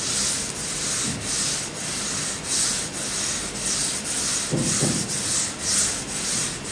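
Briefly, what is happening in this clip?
A small chip of Okudo suita natural whetstone rubbed back and forth under the fingertips on a diamond plate, being flattened into a finger stone: a gritty scraping in quick, even strokes.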